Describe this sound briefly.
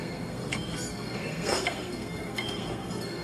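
Wind chimes tinkling: irregular light metallic strikes with several overlapping ringing tones at different pitches.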